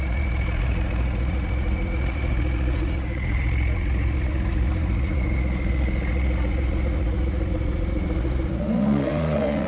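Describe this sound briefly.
Gemballa Marsien's twin-turbocharged 911 Turbo S flat-six running.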